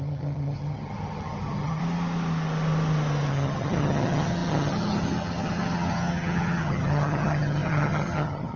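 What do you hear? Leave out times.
A four-wheel-drive truck's engine running as the truck drives up and close past, growing steadily louder while the engine note falls in a few steps.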